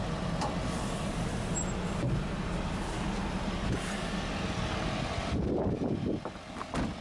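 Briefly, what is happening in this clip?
Honda Acty mini truck's small engine idling steadily, with a low even hum and a few light handling clicks.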